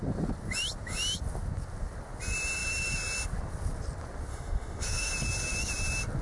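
Whistled commands to a young herding dog working sheep: two quick rising whistles about a second in, then two long steady whistles, each held about a second. Wind rumbles on the microphone throughout.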